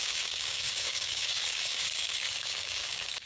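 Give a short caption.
Fish steaks frying in hot oil in a metal kadai, a steady sizzle.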